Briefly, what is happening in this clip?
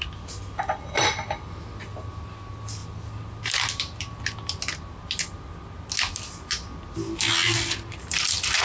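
Clear plastic zip-top bag crinkling.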